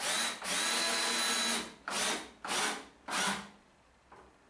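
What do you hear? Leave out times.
Cordless drill with a crosshead bit driving 100 mm wood screws into timber: a series of short bursts of the motor running.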